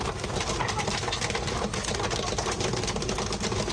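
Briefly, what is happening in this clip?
Steady hiss of water spraying and splashing on the sea surface alongside a tuna pole-fishing boat, over the boat's low, steady engine hum.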